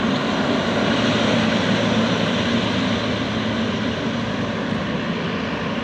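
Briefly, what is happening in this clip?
Boeing 777's twin jet engines running steadily at low taxi power as the airliner taxis and turns on the runway.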